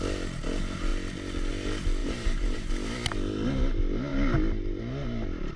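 Dirt bike engine on a steep hill climb, its revs rising and falling over and over as the throttle and clutch are worked, with brush scraping and clattering against the bike. There is a sharp click about halfway through.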